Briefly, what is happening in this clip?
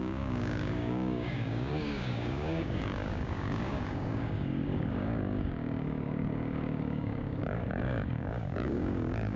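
A vehicle engine at speed, revving up and falling back again and again, its pitch rising and dropping in repeated sweeps over a steady rush of noise.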